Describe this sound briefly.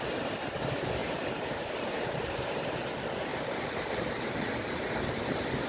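Ocean surf washing over a rocky shore.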